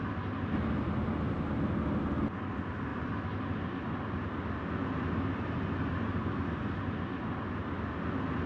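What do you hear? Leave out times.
Steady road and engine noise of a car driving, heard from inside the cabin: a low hum under a constant hiss of tyres and air.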